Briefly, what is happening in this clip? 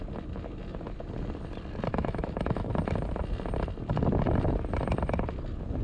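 Wind buffeting a handlebar-mounted action camera on a moving bicycle, with irregular rattles and knocks as the bike rolls over the road surface.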